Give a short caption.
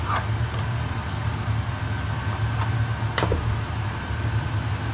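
A steady low mechanical hum.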